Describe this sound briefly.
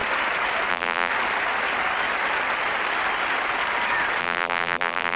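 Studio audience applauding steadily.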